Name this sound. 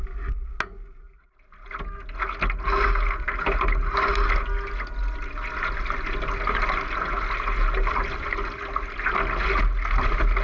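model sailboat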